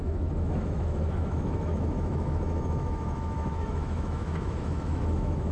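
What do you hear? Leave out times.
Tour helicopter running on the ground with its rotor turning. A low steady hum and a thin whine are heard first from inside the cabin.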